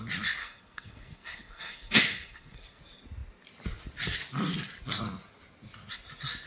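Two dogs play-wrestling, with short bouts of low growling near the start and again in the second half. A single sharp knock about one and a half seconds in.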